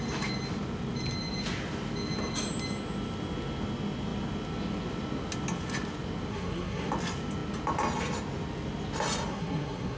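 Kitchen plating clatter: metal utensils clinking and tapping against a ceramic plate and a pan, with a few short ringing clinks early on and sharper knocks near the end, over a steady low hum.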